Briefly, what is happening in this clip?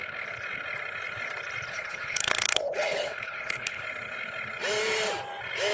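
Small electric motors of a toy RC excavator whining in short spells as the boom, arm and upper body move, the pitch gliding up as each motor starts and down as it stops.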